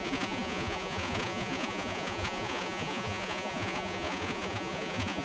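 Whitewater river rapids rushing steadily.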